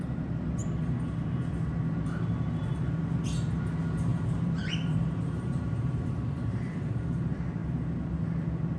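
A few short, high chirps and squeaks from pet parrots, one sweeping up in pitch about four and a half seconds in, over a steady low rumble.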